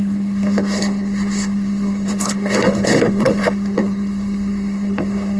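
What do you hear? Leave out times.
Scattered handling noises over a steady low hum.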